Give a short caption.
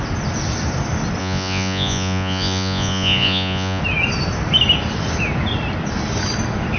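Songbirds chirping again and again over the steady rush of flowing stream water.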